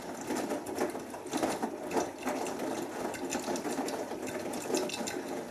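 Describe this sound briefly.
Beko WMB81445L front-loading washing machine in the main wash of a 60 °C cotton cycle with extra water: the drum turns the load, with water and laundry splashing over the steady running of the drive motor.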